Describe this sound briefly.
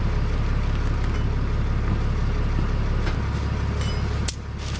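Tow truck engine idling with a steady low drone.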